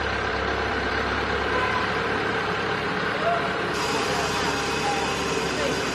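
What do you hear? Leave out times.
Steady low rumble with indistinct voices in the background.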